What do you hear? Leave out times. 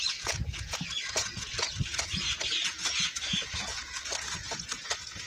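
A calf suckling milk from a goat's udder.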